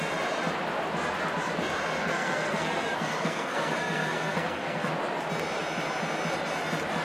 ambience large crowd ext plasa sant celoni amb grallers de fons
people, celoni, fons, sant, de, plasa, ambience, large, amb, grallers, ext, crowd